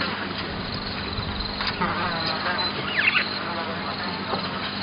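Outdoor bush ambience of insects: a buzzing insect passes close for about half a second around two seconds in, over a steady faint high chirring.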